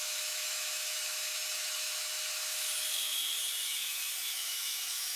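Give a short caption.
Angle grinder with a cut-off disc running at speed, its motor a steady whine over a loud, even hiss, as the disc cuts a notch into a steel gas lift strut.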